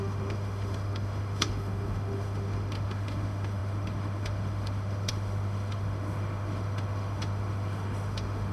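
Small plastic clicks of an electric oven's timer button being pressed again and again at an uneven pace, two of them louder, about one and a half and five seconds in. A steady low hum runs underneath.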